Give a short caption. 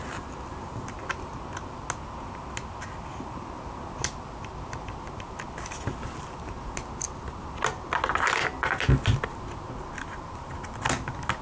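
Irregular small plastic clicks and taps from a Sony Walkman WM-EX610 cassette player's casing being handled and pressed while its battery cover is fitted.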